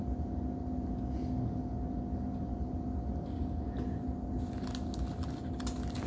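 Steady low mechanical rumble and hum with a constant mid-pitched tone, with faint rustling and clicks in the last two seconds.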